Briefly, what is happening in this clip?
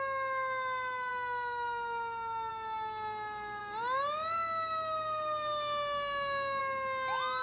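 Low rumble of a fire engine's diesel engine running.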